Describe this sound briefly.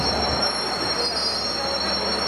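Steel wheels of a Chihuahua–Pacific (El Chepe) passenger train squealing on the rails as the train rolls slowly: several high, steady squealing tones held over the rumble of the rolling cars.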